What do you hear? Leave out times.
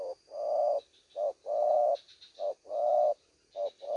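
Spotted doves cooing.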